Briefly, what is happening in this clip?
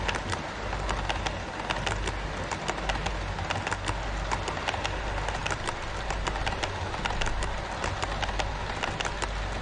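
HO-scale Twilight Express model cars rolling past on KATO Unitrack: a steady rattle of small metal wheels on the rails with many quick clicks over the rail joints.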